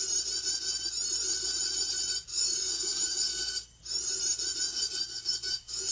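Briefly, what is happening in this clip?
Bird-trapping lure call played through a loudspeaker.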